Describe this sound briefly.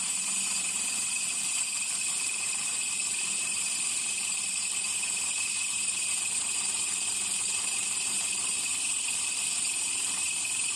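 Bench drill press motor running steadily while its hollow core bit grinds a hole into the shoulder of a thick glass bottle: an even motor hum with a high grinding hiss over it.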